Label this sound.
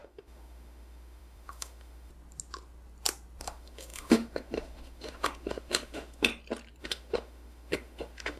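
chewing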